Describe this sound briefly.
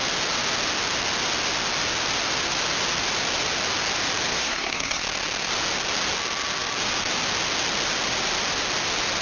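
Steady FM receiver hiss from an SDR's demodulated audio, with no station programme coming through.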